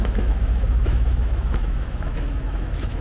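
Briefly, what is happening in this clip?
Wind buffeting the microphone in an uneven low rumble, with footsteps crunching on gravel and dry fallen leaves on a forest track.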